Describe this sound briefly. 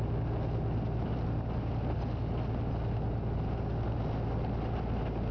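Volvo B7RLE bus's six-cylinder diesel engine and drivetrain running as the bus drives along, heard from inside the passenger saloon.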